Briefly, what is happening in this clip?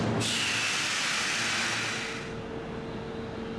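Sotetsu Moya 700 inspection train in an underground station.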